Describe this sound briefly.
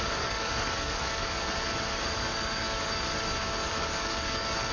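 Brushless electric motor and pusher propeller of a Bixler 2 RC plane in flight, heard from a camera on the plane: a steady whine made of several held tones, over a low rumble of wind on the microphone.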